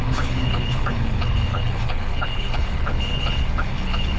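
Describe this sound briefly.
DAF CF 450 truck's reversing alarm beeping in a steady, evenly spaced run over the diesel engine's low rumble, heard from inside the cab.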